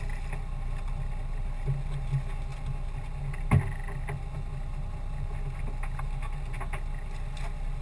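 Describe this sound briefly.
Small open fishing boat at sea: water lapping and slapping at the hull over a steady low rumble. Occasional sharp knocks come through it.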